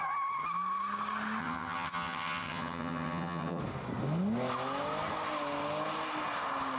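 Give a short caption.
BMW E30 325's straight-six engine revving hard while drifting, its pitch climbing and dropping again and again, with tyres squealing and skidding on the asphalt.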